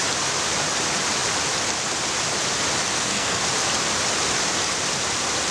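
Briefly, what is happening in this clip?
Small waterfall and rapids: water pouring over rock ledges and rushing over a stony streambed, a steady, even rush of water.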